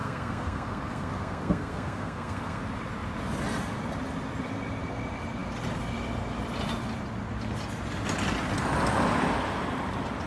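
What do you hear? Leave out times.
Road traffic on a city street: a steady hum of cars.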